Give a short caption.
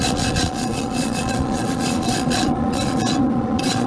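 Chipping hammer rapping the slag off a fresh flux-core weld on a steel bumper bracket, about a dozen quick strikes.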